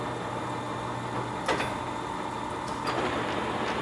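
Poreba heavy-duty engine lathe running with its large four-jaw chuck spinning, a steady mechanical hum. A sharp click about one and a half seconds in and another, smaller one about three seconds in, as the headstock controls are worked.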